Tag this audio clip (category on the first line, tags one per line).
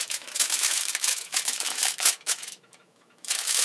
Sound effects > Objects / House appliances
food
crinkle
almuminum
kitchen
foil
handling
prep
metal